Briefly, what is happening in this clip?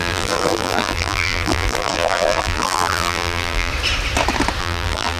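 A snap-on plastic food container being handled, its lid pried off and the tub set down on crusted snow.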